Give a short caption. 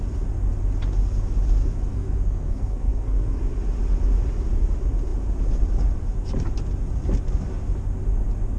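Car driving on the road: a steady low rumble of engine and road noise.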